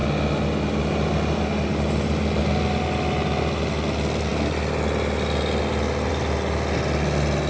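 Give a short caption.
A farm tractor's diesel engine running hard as it pulls a heavily loaded sugarcane trolley.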